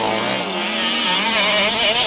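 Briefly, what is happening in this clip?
Several 1/5-scale gas RC trucks' small two-stroke engines running loud, revving up and down constantly in overlapping, wavering pitches as they race.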